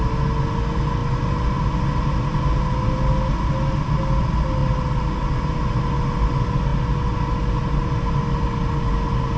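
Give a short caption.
Airflow noise of a sailplane in gliding flight, heard inside the closed cockpit, steady throughout.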